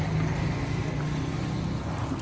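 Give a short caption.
Chicken gravy with fresh cream sizzling and bubbling in a wok while being stirred with a wooden spoon, over a steady low rumble.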